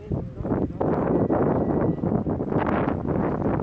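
Voices talking briefly, then from about a second in a loud, gusting rush of wind on the microphone.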